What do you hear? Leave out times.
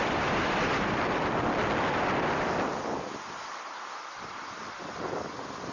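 Loud wind rushing over the microphone of a snowkiter's point-of-view camera while riding.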